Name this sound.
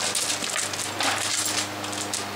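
footsteps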